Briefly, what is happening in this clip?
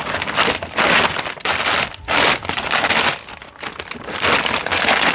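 Woven plastic rice sack being folded and handled, its weave crinkling and rustling in irregular bursts.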